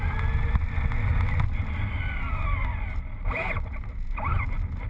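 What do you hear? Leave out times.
Wind buffeting the microphone, with the whine of a Traxxas Rustler VXL's brushless electric motor rising in pitch as the truck speeds up.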